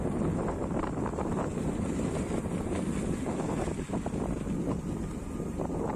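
Wind buffeting the microphone while riding on a moving motorbike, with vehicle and road noise running underneath.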